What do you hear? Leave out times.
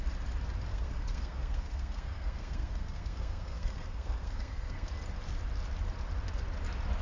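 ChME3T shunting diesel locomotive running at low speed with a steady deep rumble from its six-cylinder diesel engine, with scattered light clicks and clanks as it moves its tank wagons.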